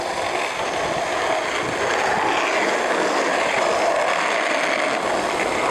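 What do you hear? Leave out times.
Skateboard and inline-skate wheels rolling over asphalt, a continuous rough rolling noise.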